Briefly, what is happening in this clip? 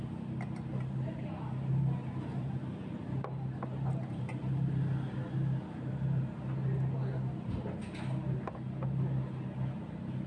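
Low engine hum that swells and dips unevenly, with small clicks of eating and faint voices in the background.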